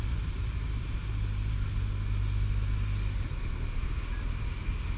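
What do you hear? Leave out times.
Suzuki GSF1250S Bandit's inline-four engine running at low town speed, its low note stepping up and down several times with throttle and gear changes.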